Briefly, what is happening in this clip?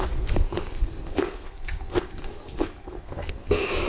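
A person chewing and crunching crispy fried fish and fresh lettuce leaves, a continuous run of crunchy bites.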